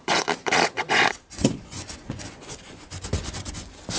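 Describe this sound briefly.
Rigid foam insulation boards being handled and set down, with irregular scraping and knocking.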